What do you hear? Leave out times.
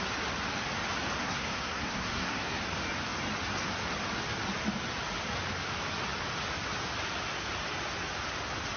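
Rain falling steadily and loudly, a dense even hiss with no let-up.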